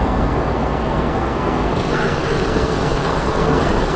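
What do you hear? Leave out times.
Kobelco SK380SR excavator at work.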